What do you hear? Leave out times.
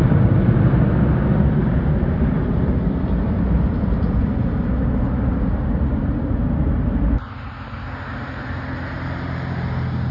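Twin turbofan engines of a Boeing 737-700 climbing out overhead, a loud low jet rumble that fades steadily as the aircraft flies away.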